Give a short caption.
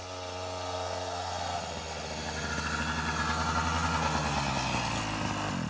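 Small dirt bike's engine running as the bike rides up, getting louder as it approaches.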